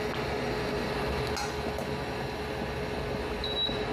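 Metal tongs clinking against a stainless steel pot: a few light clinks, the sharpest about one and a half seconds in, and a brief high squeak near the end, over a steady hum.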